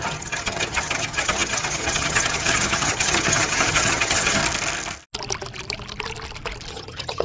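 Water splashing and trickling steadily in a fish tank, cutting off abruptly about five seconds in; a fainter water sound follows.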